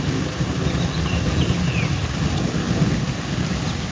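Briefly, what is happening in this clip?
Low, unsteady wind noise on the microphone by a slow creek.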